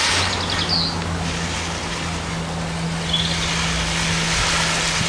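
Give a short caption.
Outdoor garden ambience: a small bird chirping a few times over a steady low hum.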